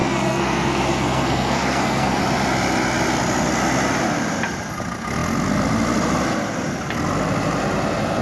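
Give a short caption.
JCB backhoe loader's diesel engine running steadily under load as the machine pushes gravel with its front loader bucket.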